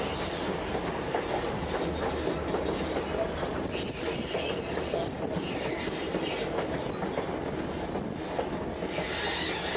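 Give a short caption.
White Pass & Yukon Route narrow-gauge passenger train rolling along the line: a steady rumble and clatter of wheels on rail, with faint high wheel squeals now and then.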